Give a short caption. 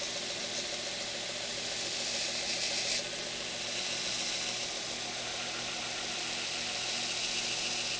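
Belt grinder motor running steadily while a steel knife blade is pressed to the moving belt in several passes, adding a hissing grind that comes and goes. This is the grinding out of micro bevels on the blade.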